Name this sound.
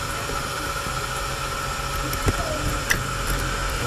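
radio handling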